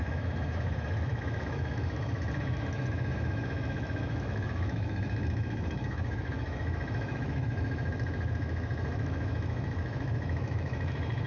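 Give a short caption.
Steady engine and road noise of a vehicle driving at speed, heard from inside the cab.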